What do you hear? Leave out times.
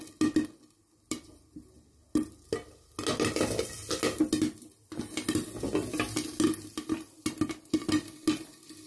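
Popcorn kernels popping in a pan covered with a glass lid.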